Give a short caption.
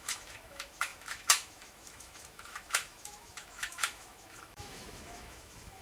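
M16-style rifle firing.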